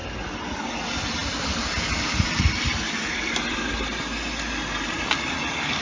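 Tricity Bendix WDR1040W washing machine taking on water during a wash cycle: a steady hiss of water running in, with a few faint ticks.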